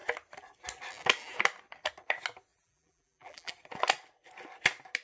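Thin clear plastic bag crinkling and crackling under the fingers as it is worked open to get a Beyblade part out, in quick irregular crackles with a short pause just before the middle.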